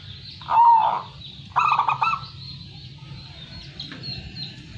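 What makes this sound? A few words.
dove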